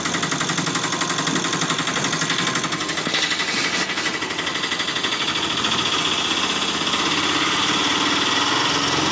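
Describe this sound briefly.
A motor running steadily while the mini toy tractor tows a stuck toy auto-rickshaw on a string.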